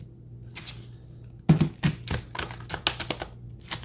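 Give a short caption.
Foil Magic: The Gathering Mystery Booster packs crinkling as they are handled and dealt by hand into piles on a playmat.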